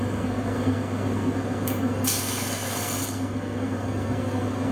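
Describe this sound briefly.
MIG/MAG welding arc crackling in bursts.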